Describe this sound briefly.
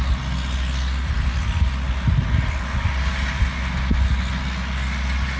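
Distant farm tractor engine running steadily, a low even drone, with occasional low thumps.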